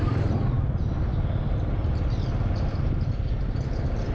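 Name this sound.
vehicle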